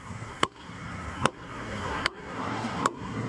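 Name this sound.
mallet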